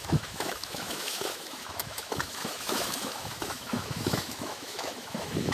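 A horse walking through shallow floodwater, its hooves splashing and sloshing at irregular intervals.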